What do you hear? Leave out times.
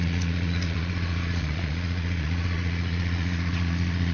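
A motor running steadily with an even low hum.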